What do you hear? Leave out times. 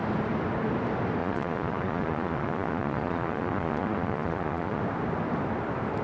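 A steady, even rush of outdoor background noise.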